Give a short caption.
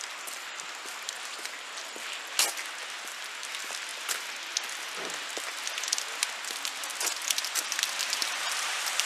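Outdoor street ambience picked up while walking: a steady crackling, rain-like hiss with scattered sharp clicks.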